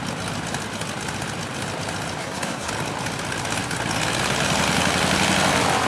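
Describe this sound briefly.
Propeller aircraft engines droning overhead as a formation of three planes passes, the pitch sinking slightly.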